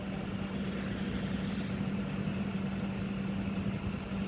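A truck-mounted borewell drilling rig and its Doosan air compressor running steadily: a constant machine hum with one unchanging low tone over a dense rumble.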